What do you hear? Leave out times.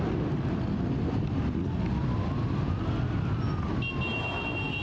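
Parade of motorcycles and cars passing at low speed in a continuous engine rumble.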